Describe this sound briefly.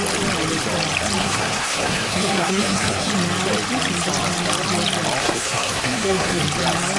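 Steady, unbroken rushing sound like running water from a flowing stream.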